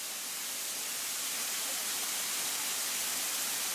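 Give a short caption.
Kintampo Falls, a large tiered waterfall, rushing steadily.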